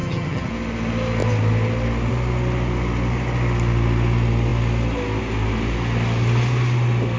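Skid-steer loader's diesel engine running steadily while the machine works, a low hum with a higher whine that wavers in pitch.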